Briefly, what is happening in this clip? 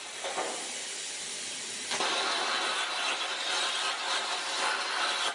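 Eastwood Versa-Cut 40 plasma cutter torch cutting sheet metal at 27 amps and 30 psi air: a loud rushing hiss of arc and air.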